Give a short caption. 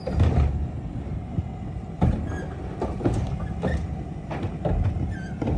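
Garbage truck's diesel engine running as its automated arm lifts a wheeled trash cart and dumps it into the carry-can. Several clanks and bangs ring out as the cart is shaken empty and set back down.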